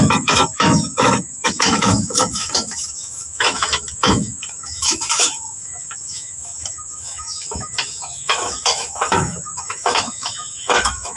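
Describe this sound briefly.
Hand work on a pickup's parking brake cable and fittings from underneath: irregular metallic clicks, taps and rattles.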